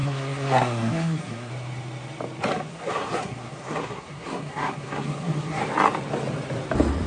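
A small engine running steadily, with several sharp knocks or clicks over it; its note shifts lower near the end.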